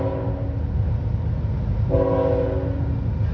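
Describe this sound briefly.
Approaching train's locomotive horn sounding for a grade crossing.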